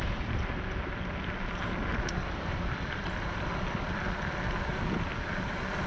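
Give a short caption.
Steady rumble of a moving vehicle, with wind buffeting the microphone and a faint steady hum.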